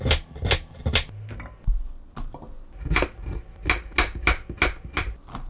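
Kitchen knife cutting through kohlrabi and then carrot, the blade knocking on a wooden cutting board about three times a second, with a pause of about a second and a half near the middle.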